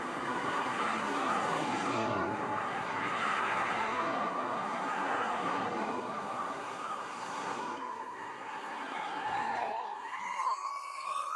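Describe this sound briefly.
Fire engine's Federal Q mechanical siren and the passing truck.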